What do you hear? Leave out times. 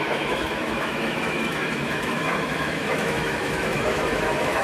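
Lionel Legacy O gauge train, a New York Central Dreyfuss Hudson steam locomotive pulling passenger cars, running along the track with a steady rolling rumble and the locomotive's onboard sound system playing.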